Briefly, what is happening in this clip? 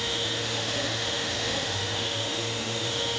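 Festool Rotex RO 150 random-orbit sander running steadily at reduced speed, sanding a clear acrylic block with fine 1200-grit abrasive.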